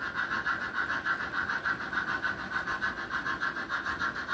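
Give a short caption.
HO-scale model train running on sectional track, its metal wheels rolling and the drive running as a steady whir that pulses quickly and evenly.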